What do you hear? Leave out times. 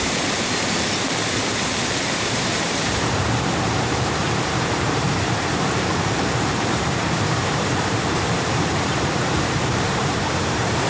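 Steady heavy rain, a dense even hiss with no other sound standing out.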